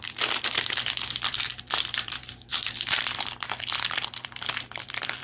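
Candy-bar wrapper crinkling and tearing as hands peel it open: irregular crackling with a few short pauses.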